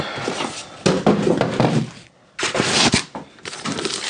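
Cardboard packaging being handled as a shipping box is opened and a white inner box is lifted out: irregular scraping, rustling and knocks of cardboard, with a brief pause a little past halfway.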